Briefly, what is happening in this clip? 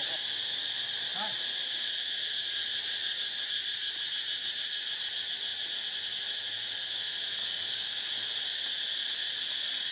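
Steady insect chorus, a continuous high-pitched buzz.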